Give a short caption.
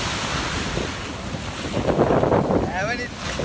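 Sea waves breaking and washing against a rocky concrete seawall, with wind buffeting the microphone.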